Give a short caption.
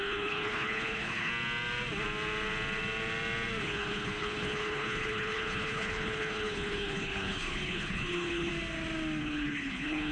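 Yamaha R6 5EB's 600 cc inline-four engine, heard from the bike itself, revving hard.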